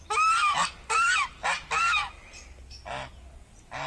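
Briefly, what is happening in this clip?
Domestic geese honking: a string of short calls, many in quick pairs or threes with brief pauses between the groups.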